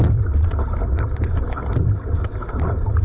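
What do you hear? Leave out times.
Outrigger canoe (va'a) paddled at sprint pace: a steady rhythm of paddle strokes splashing in the water, over water rushing along the hull and a heavy low rumble of wind on the microphone.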